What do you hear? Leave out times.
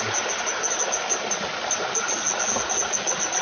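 Night insects give a steady, high-pitched chirring over the running water of a rocky stream, with scattered faint clicks.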